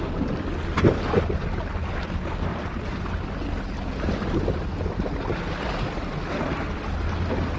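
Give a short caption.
Sea waves washing against breakwater rocks, with wind on the microphone.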